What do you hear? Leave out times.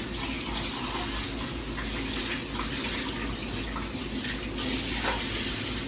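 Water running steadily from a tap into a sink.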